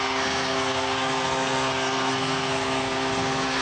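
Arena goal horn sounding in a steady held chord over a cheering home crowd, the celebration of a home-team goal.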